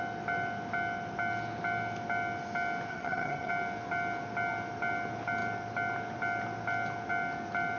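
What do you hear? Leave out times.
Japanese level-crossing warning bell ringing in an even, repeating two-tone ding.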